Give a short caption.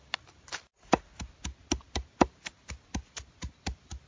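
Curved machete-style knife chopping turmeric root on a wooden stump. Each cut is a sharp knock of the blade on the wood.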